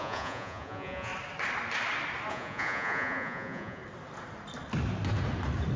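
Table tennis ball clicking off bats and the table in quick succession during a rally, with voices in the hall behind. A louder low rumble comes in near the end.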